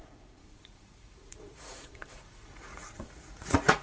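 Low room noise with a few faint card rustles, then near the end a quick run of sharp snaps and flicks as a tarot deck is shuffled by hand.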